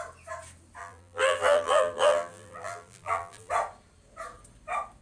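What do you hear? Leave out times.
A dog barking in repeated bursts of several short barks, with brief pauses between bursts.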